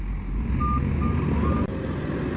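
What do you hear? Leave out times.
Shantui crawler bulldozer's diesel engine running as it works.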